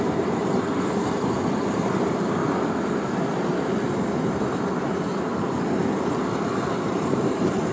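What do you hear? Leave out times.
Steady rush of wind and road noise from a car driving with its window down, heard from inside the cabin.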